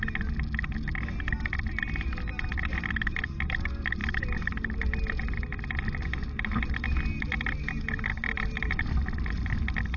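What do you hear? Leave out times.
Inside the cab of a 4x4 driving slowly along a rough dirt trail: a steady low engine and tyre rumble, with constant light rattling and clicking from the bumpy ground.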